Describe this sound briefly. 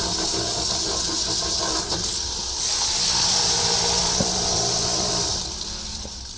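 High-pressure drain jetter clearing a clogged sewer drain: water spraying and rushing in the pipe with a steady hiss.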